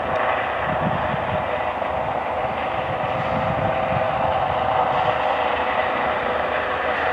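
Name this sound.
helicopter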